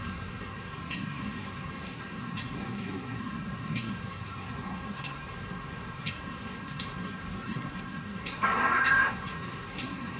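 A short horn blast, about half a second long, about eight and a half seconds in, over a steady low rumble with scattered clicks and bird chirps.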